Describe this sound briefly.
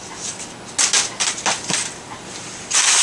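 A comic book being handled and laid on a stack of comics: a few light taps and clicks.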